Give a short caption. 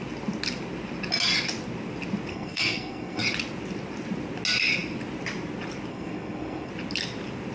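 Metal spoon and fork clinking and scraping against a plate of rice, sardines and boiled egg as food is scooped up.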